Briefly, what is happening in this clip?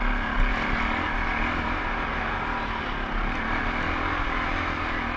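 Trail motorcycle engine running over rough woodland ground, its revs rising and falling with the throttle.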